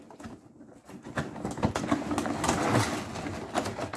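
Cardboard box and its inner cardboard packaging being handled and opened by hand: scraping and rustling with many light knocks, busier in the second half.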